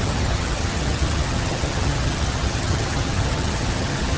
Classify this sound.
Soundscapes > Nature